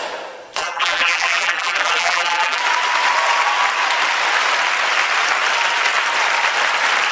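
Audience applause. It breaks out just after the choir's last note fades and settles into steady clapping from about half a second in.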